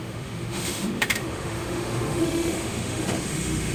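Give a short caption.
Steel plates and bowls clinking against one another and against large aluminium pots: several short, sharp clinks spread through, over a steady background rumble.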